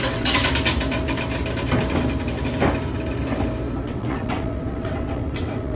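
A rapid ratcheting rattle of clicks for about a second and a half, then a few scattered clicks and a couple of sharp knocks near the end: a kitchen drawer run open on its slides and a knife fetched from it.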